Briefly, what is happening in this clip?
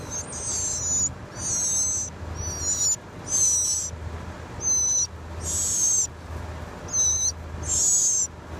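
A brood of nestling birds begging for food.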